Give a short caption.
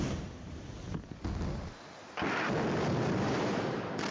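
Explosive demolition charges going off with a sudden crack.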